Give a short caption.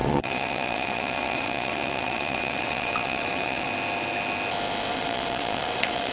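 A faint, steady hum with a couple of held tones, typical of a reef aquarium's pump and equipment running, with a few faint ticks.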